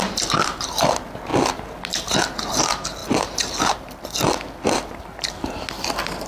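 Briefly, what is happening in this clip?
Mouthfuls of crushed ice crunched and chewed close to a clip-on microphone: a dense, irregular run of sharp, crackling crunches.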